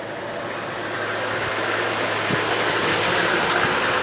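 A safari vehicle's engine running with a steady low hum, under a hiss of noise that grows gradually louder.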